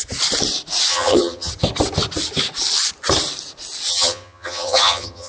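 Sandpaper on a hand sanding block scrubbing over a painted metal car door panel in quick, uneven back-and-forth strokes, with a brief pause about four and a half seconds in. The panel is being keyed, its old paint roughed up so new paint will stick.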